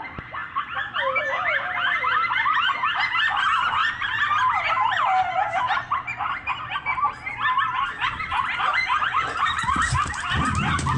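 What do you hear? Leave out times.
A coyote pack yipping and howling in a dense, high, wavering chorus.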